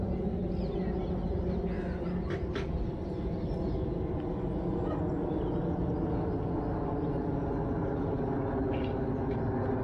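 Outdoor park ambience: a steady low rumble with a few faint bird calls over it, and two light clicks about two and a half seconds in.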